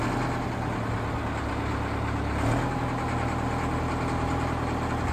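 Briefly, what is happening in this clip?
A 1963 Caterpillar 944A wheel loader's diesel engine running, its pitch shifting a few times as the hydraulic lift arms raise the bucket.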